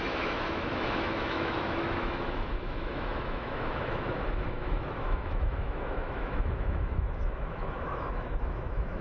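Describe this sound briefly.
Boeing 777-300ER's twin GE90-115B turbofans passing low overhead on landing approach.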